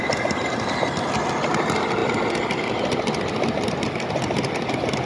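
Large-scale Amtrak model train running on its track: a steady rolling rumble of wheels and motor, with fast fine clicking that thickens about halfway through.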